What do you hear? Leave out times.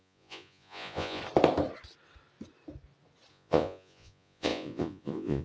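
Dry homemade breadcrumbs tipped from a spoon into a plastic food container, starting with a sharp knock and a short rush of crumbs.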